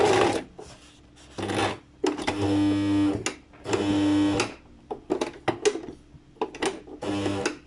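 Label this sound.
sewing machine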